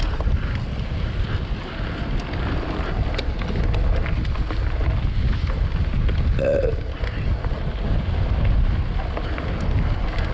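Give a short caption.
Wind buffeting an action camera's microphone as a mountain bike descends a rough, rocky trail, with tyre rumble and the bike rattling and clicking over stones.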